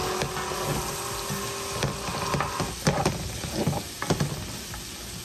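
Chicken and smoked sausage sizzling in a frying pan, with a utensil knocking and scraping against the pan as the food is stirred, the knocks bunched in the middle; the sizzle eases a little near the end.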